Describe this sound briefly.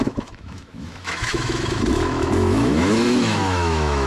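KTM 300 two-stroke dirt bike engine revving up and down repeatedly as it is ridden along the trail.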